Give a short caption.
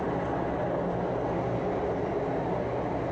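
Inside a Singapore MRT Circle Line train running underground.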